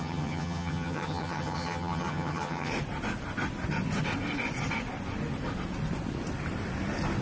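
Rottweiler panting in quick, rhythmic breaths. The panting is strongest from about one to five seconds in, then eases off.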